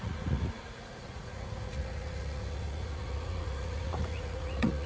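A 1999 Chevrolet Cavalier's 2.2-liter four-cylinder idles steadily shortly after a cold start, running smoothly. There are a few soft thumps early on, and a sharp click of a car door latch near the end.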